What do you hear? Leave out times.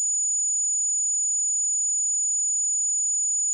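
A pure 6912 Hz sine-wave test tone, a single high-pitched steady whistle held at a constant level.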